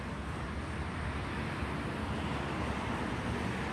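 Distant jet engine noise from a Boeing 737-800's CFM56 turbofans on final approach: a steady, even rumble that grows slightly louder.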